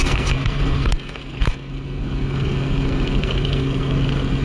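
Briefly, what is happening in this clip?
Light Robinson helicopter's engine and rotor heard from inside the cabin, a steady drone as it lifts off and flies low.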